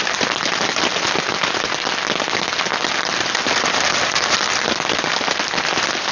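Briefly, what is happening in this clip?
Steady rain pattering, a dense, even spread of fine drops.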